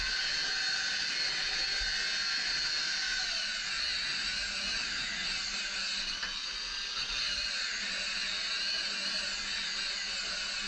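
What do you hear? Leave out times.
Electric rotary polisher running steadily with its pad pressed on a surfboard's resin gloss coat, a constant high whine over the hiss of the pad on the surface. It is cutting back the finish coat.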